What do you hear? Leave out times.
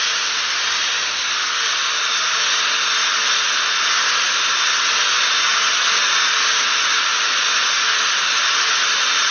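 Corded electric hand drill running at top speed, its bit grinding into a ceramic tile while it is rocked back and forth: a steady hissing grind with a constant whine.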